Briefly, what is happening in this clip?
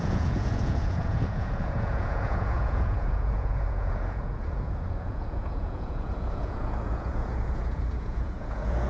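A car being driven, with steady engine and road noise. The engine note rises and falls slowly.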